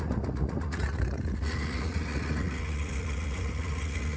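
Mercury 60/40 outboard jet motor running on a jet boat, a steady engine note that shifts about one and a half seconds in.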